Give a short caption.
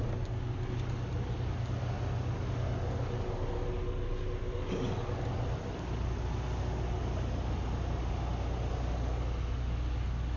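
Semi-truck diesel engines idling: a steady low drone, with a few faint knocks on top.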